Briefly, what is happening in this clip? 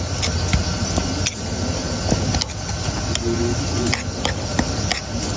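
A metal spoon clinks and scrapes irregularly against a stainless steel bowl as it mashes soft butter into chopped garlic and herbs. A steady low background noise runs underneath.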